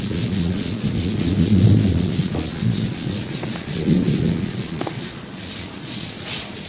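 A blackboard being wiped clean of chalk with a cloth: a run of rubbing strokes, loudest about one and a half seconds in and fading toward the end.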